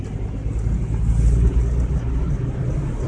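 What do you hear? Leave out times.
A car driving, heard from inside the cabin: a steady low engine and road rumble.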